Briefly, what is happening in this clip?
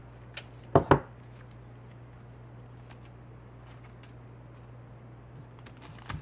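Masking tape being pulled and torn into strips by hand.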